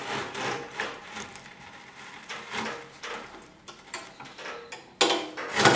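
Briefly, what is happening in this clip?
Manual stainless-steel pineapple cutting machine worked by hand: metal clattering and knocking of the lever, safety guard and plunger as a pineapple is pressed down through the circular blade.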